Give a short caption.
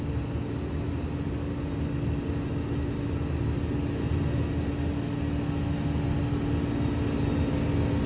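Ship's deck crane machinery running steadily while it lowers a suspended wheel loader, a constant mechanical drone with a steady hum.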